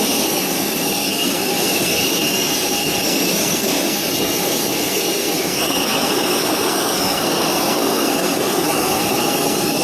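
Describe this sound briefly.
Jet aircraft on the apron, a steady whine of several high tones over a constant rush.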